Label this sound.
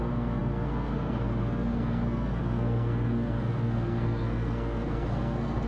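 engine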